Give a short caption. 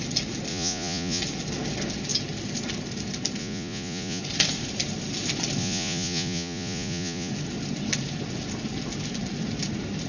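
Cha-om and egg omelette frying in oil in a steel wok, sizzling and crackling.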